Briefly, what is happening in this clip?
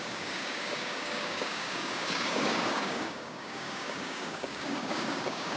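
Small waves breaking and washing up a sandy beach.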